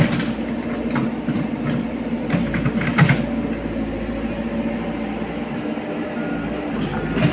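Komatsu PC78US mini excavator's diesel engine running steadily, with a few sharp knocks, the loudest about three seconds in.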